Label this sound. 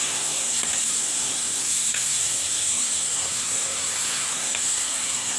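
brake adjuster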